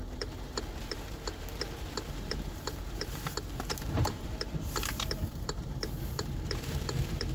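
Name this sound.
turn signal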